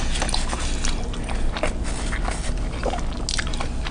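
Close-miked chewing with the mouth closed: many small, wet clicks and smacks of food being chewed.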